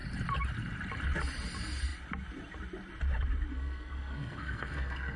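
Underwater sound of a scuba diver's breathing, picked up through an action camera's housing. The regulator hisses on an inhale about one and a half seconds in, and a gurgling rush of exhaled bubbles follows near four seconds, over a low rumble with scattered faint clicks.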